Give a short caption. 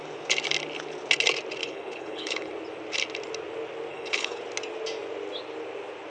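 Sharp, irregular clicks and taps of small birds pecking at and handling seeds on a wooden feeder tray, in two bursts.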